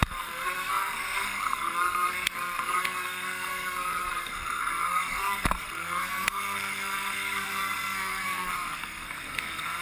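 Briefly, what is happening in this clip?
Snowmobile engine revving up and down again and again as the throttle is worked, with a few sharp knocks along the way.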